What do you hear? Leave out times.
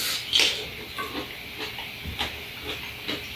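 Two people eating fresh apricots: wet chewing, lip-smacking and slurping, heard as a string of short wet clicks.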